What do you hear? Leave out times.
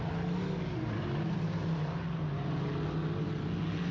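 A pack of dirt-track race cars running laps, several engines at once rising and falling in pitch as the cars go through the turns.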